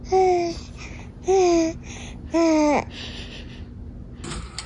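Baby babbling and cooing happily: three short, high-pitched coos about a second apart, the last one sliding down in pitch.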